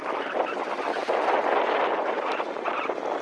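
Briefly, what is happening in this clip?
Wind rushing over the microphone by the water, an uneven noise that swells and eases in gusts.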